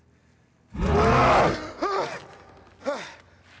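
The Hulk roaring: a sudden loud roar about a second in, held for most of a second, then two shorter cries that rise and fall in pitch.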